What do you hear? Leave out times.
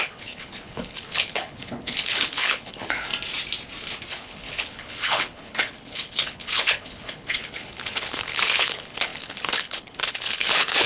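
Dry, papery onion skins crackling and tearing as they are peeled off yellow onions by fingers and a small knife, in a quick irregular run of crinkles.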